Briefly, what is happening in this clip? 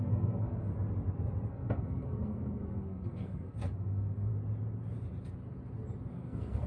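MAN NÜ 280 city bus driving, heard inside the front of the bus: a steady engine hum with road noise and a few sharp clicks.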